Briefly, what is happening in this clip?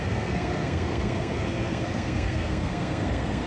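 N700A Shinkansen train running slowly along the platform: a steady rumble of wheels and running gear with a faint motor whine that slowly falls in pitch.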